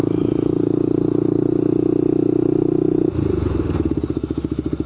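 Sport quad (ATV) engine running steadily at moderate revs, then dropping suddenly to a slow, pulsing idle about three seconds in.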